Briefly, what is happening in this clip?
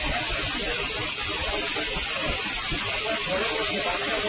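Orpat 1200-watt mixer grinder running at full speed, grinding parboiled rice into flour in its small stainless-steel dry-grinding jar: a loud, steady whir with a dense hiss of the grains inside the steel jar.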